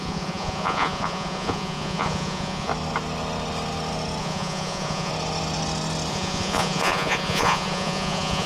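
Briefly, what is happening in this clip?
Scattered clicks and clanks of hand tools and small metal parts as a scooter's belt guard and its nuts, washers and spacers are put back on, over a steady mechanical hum.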